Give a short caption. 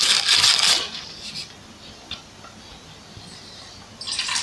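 Wet sponge scouring pad scrubbing the rusty, silicone-caked metal frame of an old belt sander.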